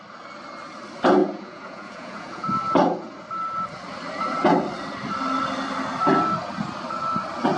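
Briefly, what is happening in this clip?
SDLG wheel loader reversing with its diesel engine running.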